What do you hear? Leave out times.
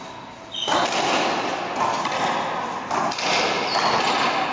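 Racquetball rally.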